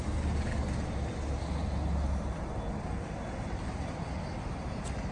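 Road traffic noise: a steady wash of passing vehicles, with a heavier low rumble from a vehicle for the first couple of seconds.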